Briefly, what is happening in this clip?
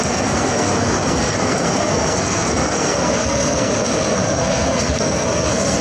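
Steady rushing of a flowing river, even and unbroken, with a constant thin high-pitched tone over it.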